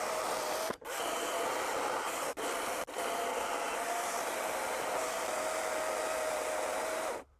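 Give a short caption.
EGO 56V brushless battery chainsaw cutting through an oak log under load, its motor whine wavering as the chain bites, with a few brief breaks in the cut.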